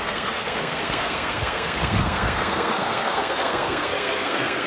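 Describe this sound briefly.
Pond water rushing steadily down a narrow dug drainage ditch, the even rush of fast-flowing water.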